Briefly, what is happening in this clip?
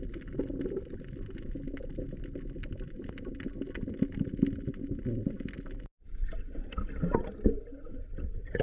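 Sea water splashing and gurgling around an action camera as it goes under and back above the surface, with many scattered clicks and knocks.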